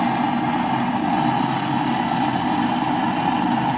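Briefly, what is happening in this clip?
Gas-canister torch flame hissing steadily as it heats the copper pipe on a freezer compressor to braze on a charging valve.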